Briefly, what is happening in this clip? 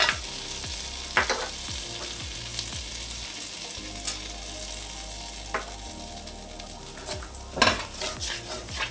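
Butter and oil sizzling in a stainless steel pot as whole spices fry.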